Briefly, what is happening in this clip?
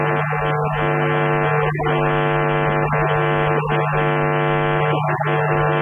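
Steady electrical hum or buzz with many even overtones, faint and unchanging, with no speech heard over it.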